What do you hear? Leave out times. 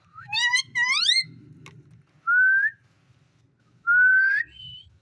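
Indian ringneck parakeet whistling a long series of mimicked whistles.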